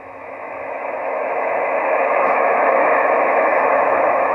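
Band noise hissing from a Kenwood TS-480 receiving 20-metre upper sideband through a 2.4 kHz filter with no DSP, between contest transmissions. The hiss swells up over about the first two seconds, then holds steady.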